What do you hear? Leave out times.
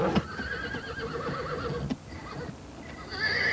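A horse whinnying.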